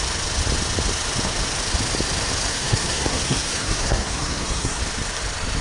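Wind buffeting the camera's microphone: a steady rushing noise with irregular low bumps and rumble.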